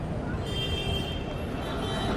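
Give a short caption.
Busy city street traffic.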